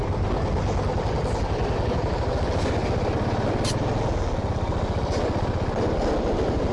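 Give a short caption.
Motorcycle engine running steadily as the bike is ridden along a road, with road and wind noise over the engine's low steady note.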